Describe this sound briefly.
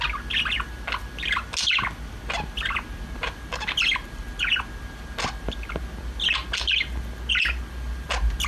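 Budgerigars chirping and chattering.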